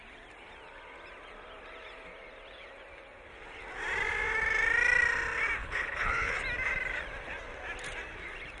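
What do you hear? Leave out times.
Seabirds calling at a nesting colony in three stretches.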